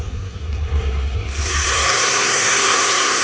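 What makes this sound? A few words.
file, angle grinder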